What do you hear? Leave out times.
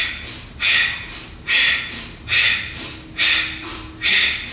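Kapalabhati breathing.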